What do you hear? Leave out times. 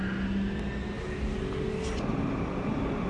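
Munich U-Bahn train running, heard from inside the carriage.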